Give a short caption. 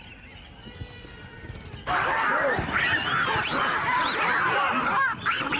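A troop of baboons screaming and barking in alarm during a crocodile attack, many calls overlapping. A few faint calls come first.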